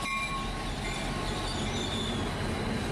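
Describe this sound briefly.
MBTA commuter coaches rolling past with wheels clattering.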